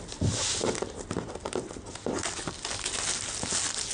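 Plastic shrink-wrap being torn and crinkled off a sealed Leaf Trinity basketball card box, in irregular sharp crackles.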